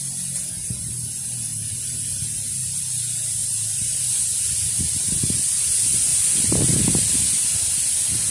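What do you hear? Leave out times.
Outdoor ambience by a ditch: a steady high-pitched hiss under a low rumble of wind on the microphone that grows louder.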